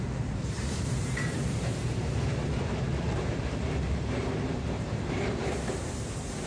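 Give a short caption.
Vintage passenger carriages hauled by a steam locomotive rolling past along a platform: a steady rumble of wheels on the rails that grows louder as the cars pass close.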